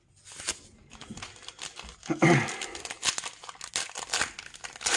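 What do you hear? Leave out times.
Baseball card pack wrapper being torn open and crinkled.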